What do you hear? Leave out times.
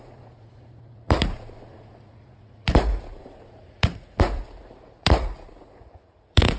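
A 906 Fireworks Lil Uber firework cake firing.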